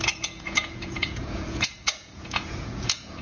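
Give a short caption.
Metal clinks, taps and scraping as the slackened head bolts of a Harley-Davidson Shovelhead engine are turned out by hand between the cylinder fins.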